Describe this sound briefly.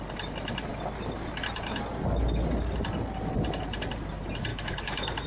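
Military-style Jeep driving slowly along a bumpy dirt track: a low, steady engine drone under constant rattling and clanking from the body and fittings.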